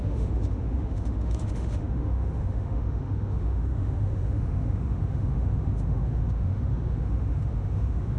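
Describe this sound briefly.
Steady low rumble of road and engine noise inside the cabin of a van driving along a country road.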